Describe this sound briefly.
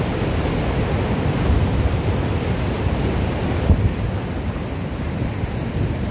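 Mountain stream pouring over rock ledges in a small waterfall, white water rushing and churning between boulders in a steady, dense rush.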